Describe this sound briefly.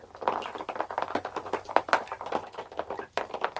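Small battery-powered robot fish swimming in a plastic tub of water, their little rear propellers churning the water: faint, irregular splashing and bubbling with light ticks.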